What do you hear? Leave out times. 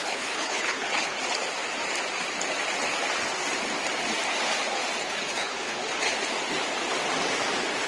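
Calm sea lapping and washing over a rocky shoreline of layered red stone. A steady wash of small waves with slight swells.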